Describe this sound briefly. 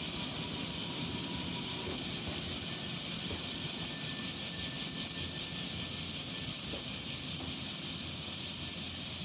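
Nankai 6300 series electric train pulling slowly into the platform and coming to a stop, with a steady hiss over a low rumble.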